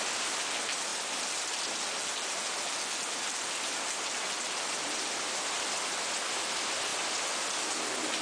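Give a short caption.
Heavy rain pouring down in a steady, dense hiss.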